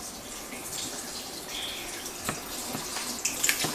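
Bathroom sink tap running into the basin, a steady faint water noise with a few light clicks.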